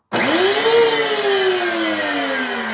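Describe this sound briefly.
DeWalt DW735 thickness planer's motor and cutterhead switched on for a moment.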